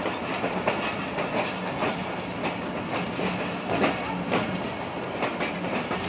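Pakistan Railways passenger coaches rolling past close by as the train pulls into the station: a steady rumble of the wheels on the track with irregular knocks as the wheels pass over rail joints.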